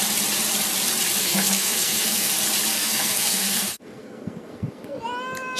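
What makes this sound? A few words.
cat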